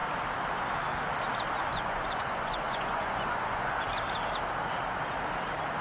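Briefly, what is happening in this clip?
Bald eaglet chirping: short, faint, high peeps scattered irregularly over a steady hiss.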